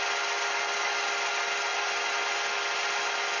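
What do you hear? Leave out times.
Holzmann ED750FD metal lathe running steadily with a long steel shotgun barrel spinning in it: a constant motor whine under a rough rubbing hiss from a flat abrasive tool held against the turning barrel to polish it.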